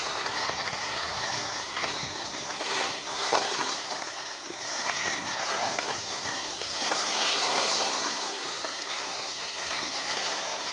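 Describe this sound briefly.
Skis hissing and scraping over packed, groomed snow while skiing downhill, mixed with wind on the microphone.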